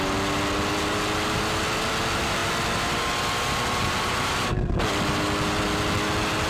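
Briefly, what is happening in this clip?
Porsche 981 Cayman S's mid-mounted 3.4-litre flat-six, heard from inside the cabin, pulling hard at speed on track.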